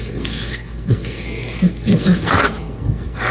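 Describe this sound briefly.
Dog chewing and mouthing a toy.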